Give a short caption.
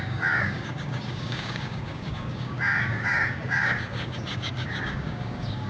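A bird calling in short calls, repeated in groups of two or three, over a steady low hum.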